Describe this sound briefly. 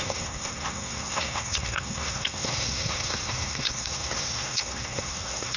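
Scattered sharp clicks and small pops, about a dozen at uneven intervals, over a steady high hiss.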